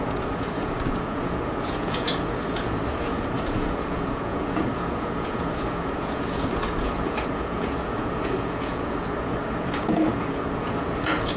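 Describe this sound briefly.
Hands unwrapping and handling a new canvas-and-leather crossbody bag: faint rustling of its protective paper and film.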